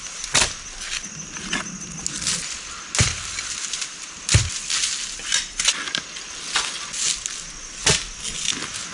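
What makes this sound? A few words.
digging tool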